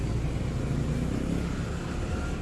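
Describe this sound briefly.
Motorcycle ride through city traffic: a steady low rumble of engines and road noise, with wind buffeting the microphone.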